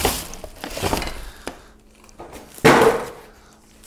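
Plastic wrapping rustling and cardboard packaging scraping as a boxed coffee grinder is pulled free, with a loud knock about three seconds in as it is set down on the stone countertop.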